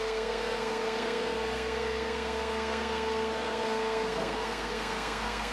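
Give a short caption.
ITC 312 H1 tunnel heading machine running under load with a steady humming whine.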